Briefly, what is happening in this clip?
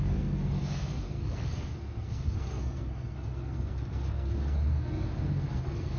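Cabin sound of a New Flyer XDE60 articulated diesel-electric hybrid bus with BAE hybrid drive under way: a steady low drone of the driveline and road, with a faint electric whine that glides in pitch and occasional interior rattles.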